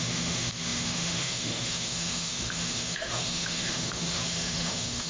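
Chopped celery, onion and garlic sizzling in hot oil in a metal pot, stirred and scraped with a wooden spoon, with a few light ticks. A steady low hum runs underneath.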